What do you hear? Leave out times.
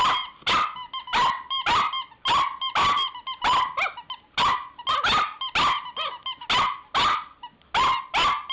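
Cavalier King Charles Spaniel barking in play over a toy.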